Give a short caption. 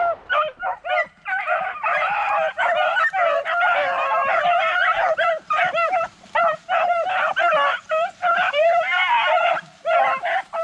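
A pack of beagles baying and yipping in many overlapping voices, the sound of hounds running a rabbit on scent.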